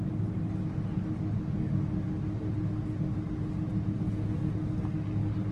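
Steady cabin noise of a Boeing 777-300 taxiing: a low rumble with a constant hum.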